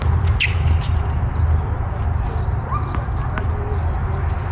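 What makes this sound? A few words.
tennis ball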